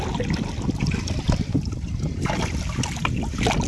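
Wind rumbling on the microphone over water lapping at a small wooden boat, with scattered light clicks and rustles as a fine nylon gill net is hauled aboard by hand.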